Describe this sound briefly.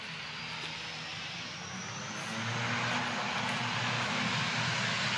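ATR 72 twin-turboprop airliner taxiing with both engines running: a steady low propeller hum under a high turbine whine.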